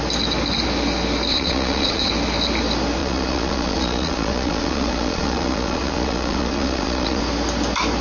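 Laptop hard drive running with its cover off, the platter spinning with a steady hum while the read/write head arm seeks in short high-pitched chirps through the first three seconds of a folder copy, then once more about four seconds in. A sharp click right at the end.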